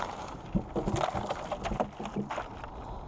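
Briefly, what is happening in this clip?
Foam fish cooler being handled while a caught porgy is put inside: scraping and rustling with scattered knocks.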